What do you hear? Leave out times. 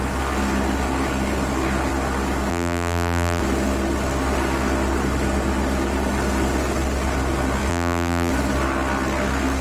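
Helicopter running with its rotor at speed.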